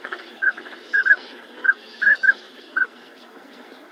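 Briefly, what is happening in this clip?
Northern pintail calls.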